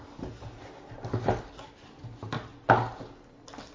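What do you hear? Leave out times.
Foil trading-card packs being ripped open and crinkled by hand, with cards handled and set down on a table: an uneven run of sharp crackles, rustles and clicks.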